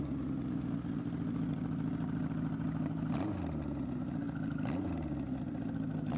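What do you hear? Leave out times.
Kawasaki Z1 900's air-cooled inline-four engine running, blipped up and down again and again with the throttle.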